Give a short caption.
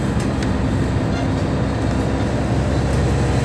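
Cabin noise of a 2008 Mercedes-Benz Citaro O 530 city bus under way.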